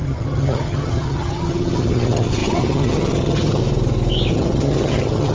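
A motor vehicle's engine running past, a low hum that swells toward the middle and then eases off.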